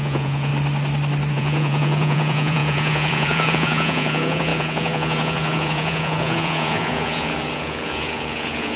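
Helicopter flying, its rotor beating rapidly under a steady low drone that fades about six and a half seconds in.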